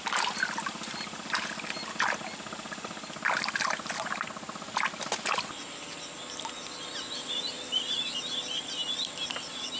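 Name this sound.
insects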